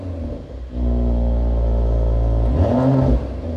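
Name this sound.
car engine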